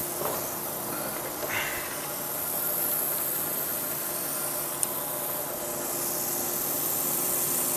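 Metal lathe running while a hand-ground high-speed-steel face trepanning tool cuts a ring groove into the end face of the spinning bar, under a steady hissing coolant spray and a low motor hum. A single sharp tick about five seconds in.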